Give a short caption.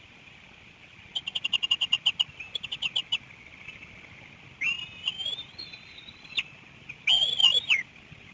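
Bald eagles at the nest calling in high, thin whistles.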